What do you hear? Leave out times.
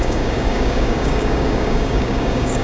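Scissors cutting a small patch of polyester linen fabric, with faint snips at irregular moments over a steady background hum.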